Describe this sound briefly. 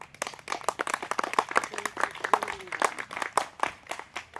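A small audience clapping.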